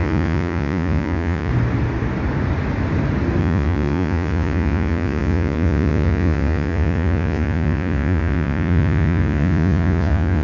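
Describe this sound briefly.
Steady low rumble of city road traffic, with the hum of vehicle engines coming and going.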